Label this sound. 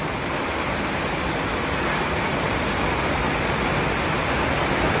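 rain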